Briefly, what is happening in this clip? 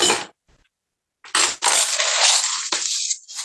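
A wooden ruler and paper being handled on a desk.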